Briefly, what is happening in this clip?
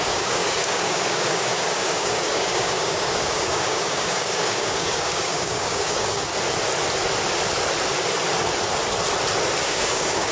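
Class III whitewater rapids rushing over rock ledges: a loud, steady wash of churning water that does not change.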